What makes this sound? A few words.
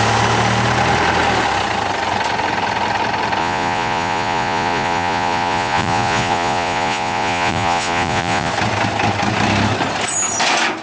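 dump truck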